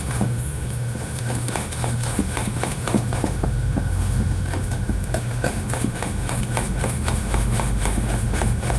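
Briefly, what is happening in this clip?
Wire whisk beating cake batter in a bowl.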